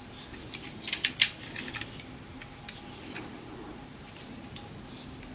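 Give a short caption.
Light plastic clicks and taps from a Bachmann HO-scale plastic missile car being handled and turned over in gloved hands.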